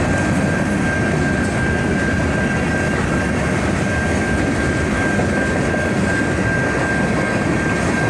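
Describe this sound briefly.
Freight train of covered hoppers and tank cars rolling steadily past: a continuous rumble of wheels on rail, with a thin steady high tone held over it.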